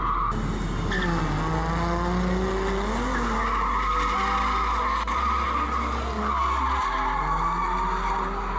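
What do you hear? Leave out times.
V6 Ford Mustang drifting.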